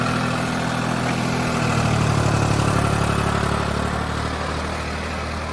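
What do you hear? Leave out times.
Farmtrac 60 T20 tractor's diesel engine running steadily, its pitch shifting slightly now and then.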